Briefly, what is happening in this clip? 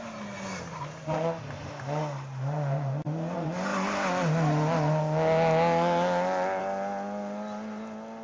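Rally car engine at full throttle approaching along the stage.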